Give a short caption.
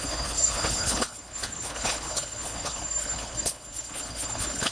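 Atlas stationary steam engine running, its valve gear and moving parts making a rapid, even clicking over a steady mechanical noise and a thin high hiss.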